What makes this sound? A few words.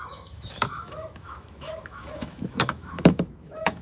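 dog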